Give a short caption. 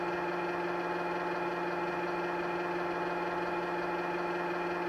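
A model Class 68 locomotive's DCC sound decoder plays a diesel engine idling steadily through an EM2 bass speaker and a small tablet speaker.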